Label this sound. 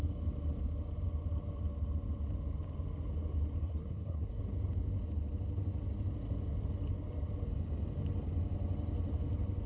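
motorcycle engine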